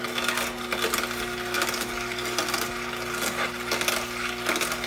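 AICOOK slow cold-press juicer running with a steady motor hum while it crushes celery stalks, with dense, irregular crackling and snapping.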